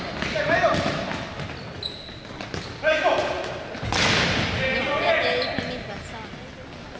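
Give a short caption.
Indoor futsal play on a hardwood gym court: players shouting and calling to one another, the ball being kicked and bouncing off the floor, all echoing in the hall. Short high sneaker squeaks come through now and then.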